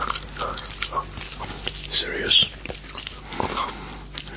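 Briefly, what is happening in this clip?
Close-miked mouth sounds of biting, licking and chewing on a very hard giant gummy candy: irregular wet clicks and smacks, over a faint steady low hum.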